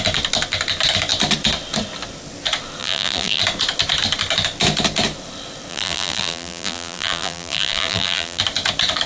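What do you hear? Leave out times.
Typing on a SteelSeries Apex M800 mechanical keyboard with low-profile QS1 switches: quick runs of key clicks broken by short pauses, with a hefty clonk from the large space bar each time it is pressed.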